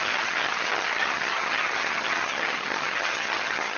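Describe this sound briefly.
Audience applauding steadily and without a break for the whole stretch.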